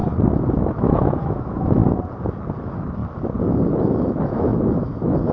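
Wind buffeting the microphone of a handlebar-mounted camera on an electric bike riding over cracked, potholed asphalt, with uneven jolts and rattles from the rough surface.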